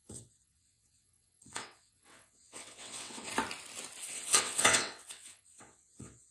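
Small metal hardware and tools being handled by hand: a few light clicks, then a couple of seconds of rustling and clinking with two sharp clinks, and one last click near the end.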